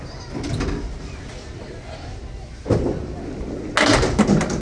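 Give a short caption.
Candlepin bowling.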